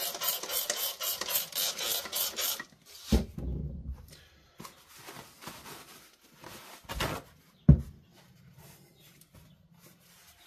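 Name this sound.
spray bottle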